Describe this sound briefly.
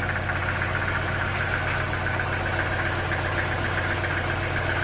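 Stationary diesel engine driving a band sawmill, running steadily.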